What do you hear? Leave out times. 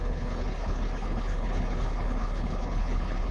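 Tata Hitachi EX215LC excavator's diesel engine running steadily and loudly as the machine digs, with no break or rise in the sound.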